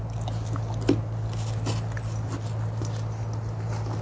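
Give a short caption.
Beagle gnawing at a deep-frozen bone: irregular clicks and scrapes of teeth on frozen bone.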